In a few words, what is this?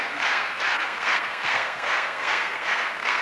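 audience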